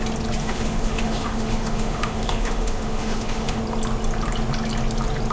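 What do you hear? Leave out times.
Engine coolant dripping and trickling out of the drain holes of a two-stroke Kawasaki KX250 during draining of the cooling system, a scatter of small drips over a steady low hum.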